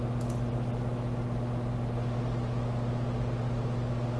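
Steady low electrical hum with a constant hiss, and a faint click about half a second in.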